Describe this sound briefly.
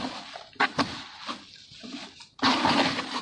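Hands squeezing and mashing soaked red dirt: wet, crumbly squelching in three bursts.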